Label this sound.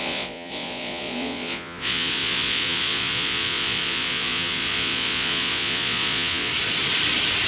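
airbrush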